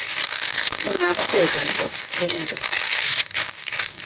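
Close, crackling rustle of handling noise throughout, with a person's voice speaking briefly in the middle.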